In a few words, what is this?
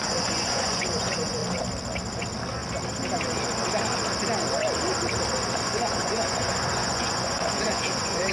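insects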